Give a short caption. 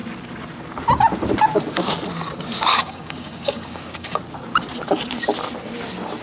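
Two ferrets in rough play: a scattered run of short, high squeaks, the crying a ferret makes while being wrestled, over scuffling.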